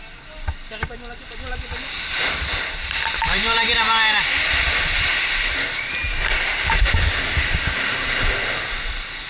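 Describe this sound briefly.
Water from a fire hose spraying and splashing onto burning debris in intermittent surges, with voices calling in the background.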